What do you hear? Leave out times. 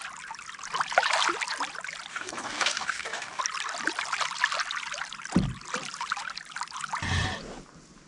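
Wet crackling, squelching and trickling of footsteps through waterlogged bog grass, ground that can give way underfoot.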